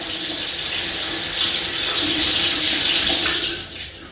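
Bathroom sink faucet running hot water into the basin, a steady splashing flow that is shut off near the end.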